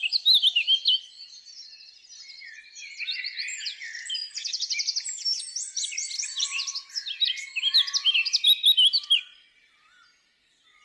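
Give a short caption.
Songbirds singing: a dense chorus of quick chirps and high, rapid trills.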